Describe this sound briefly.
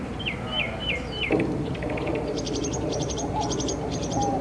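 Birds calling in the open air.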